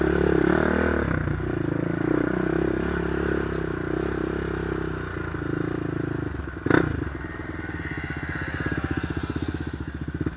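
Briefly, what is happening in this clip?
2003 Honda 400EX's single-cylinder four-stroke engine, fitted with a White Bros exhaust, running under way on a dirt trail.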